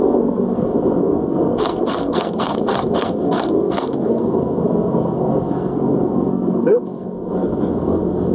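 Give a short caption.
Airsoft guns firing sharp single cracks.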